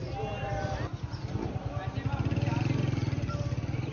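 A vehicle engine running close by with a rapid low pulse. It grows louder from about halfway through and then eases off, under background voices.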